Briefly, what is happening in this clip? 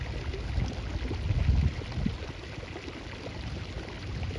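Steady rush of flowing water.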